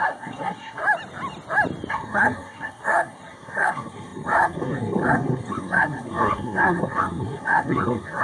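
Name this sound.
gull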